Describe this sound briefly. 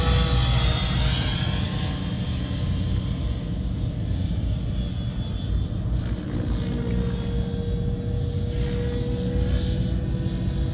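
Radio-controlled F3C aerobatic model helicopter running: a steady whine from its motor and rotor over a low hum.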